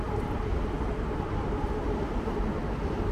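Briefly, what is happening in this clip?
Sightseeing boat's engine running at a steady cruise, a constant low rumble with a faint hum over it.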